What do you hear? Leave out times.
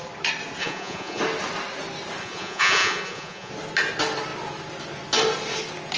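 Stainless steel thalis, a steel ladle and a steel pot clinking and clanking as curry is served into a compartment plate. The knocks come at irregular intervals, each ringing briefly.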